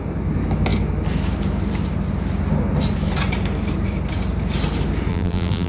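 Spring-loaded SIM/microSD card slot of a solar CCTV camera being pressed by a fingertip: small plastic clicks and scrapes, the sharpest click near the end, the slot locking the card in. A low steady hum runs underneath.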